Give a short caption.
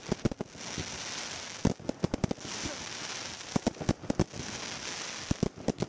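Fireworks display.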